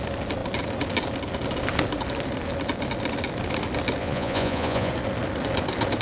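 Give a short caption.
Bicycle-towed dog trailer rolling along pavement: a steady rumble of tyres and rattle of the trailer frame that grows louder as it picks up speed, with scattered clicks and knocks.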